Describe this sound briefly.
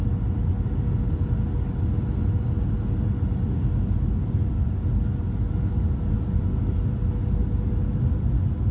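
Inside the cabin of a jet airliner on final approach: the steady low rumble of the underwing jet engine and rushing air, with a faint steady hum running through it.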